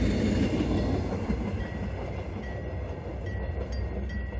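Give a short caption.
Diesel locomotive hauling a Mugunghwa passenger train.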